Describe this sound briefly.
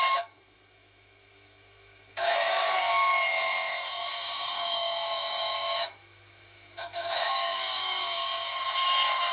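Bench grinder's very coarse diamond wheel rough grinding the carbide of a brazed lathe tool bit: a loud high hiss with a few steady pitched tones.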